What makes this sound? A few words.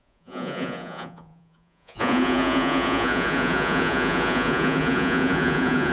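workshop tools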